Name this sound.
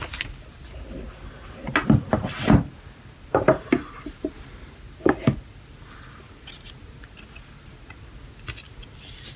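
plastic wrap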